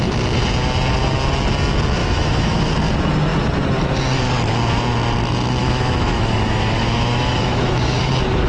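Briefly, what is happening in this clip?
Two-stroke TaG cadet racing kart engine running hard on a circuit, its pitch rising and falling over and over as it accelerates down straights and eases off for corners.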